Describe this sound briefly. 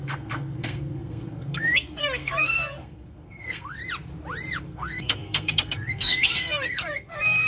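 A group of pet ringneck and Alexandrine parakeets calling: short, sharply gliding squawks and chirps in quick bunches, with short clicks among them, over a steady low hum.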